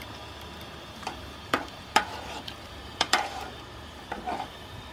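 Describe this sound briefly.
Metal ladle stirring and skimming broth in a large aluminium pot.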